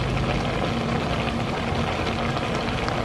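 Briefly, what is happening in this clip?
Razor clam and pineapple stir fry cooking in a wok over a wood fire, a steady sizzle over a low rumble.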